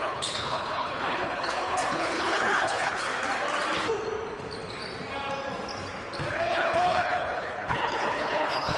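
Basketball game sound on a gym floor: a ball bouncing on the hardwood, with players' indistinct voices and shouts carrying in the hall.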